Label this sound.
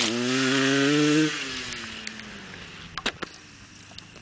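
dirt bike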